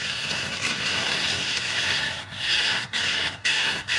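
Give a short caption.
A handful of wood shavings rubbed against a spinning workpiece on a wood lathe, burnishing the freshly turned surface.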